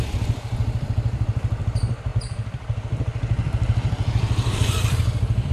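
Motorcycle engine running, a low rumble with a fast, even pulse. Two short high chirps come about two seconds in.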